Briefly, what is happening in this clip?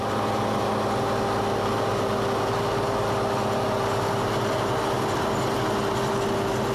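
Farm machine engines running steadily in three separate clips.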